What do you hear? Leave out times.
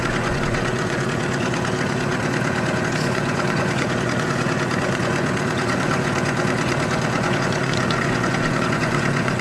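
Small outboard motor running steadily at low speed, pushing a small boat along.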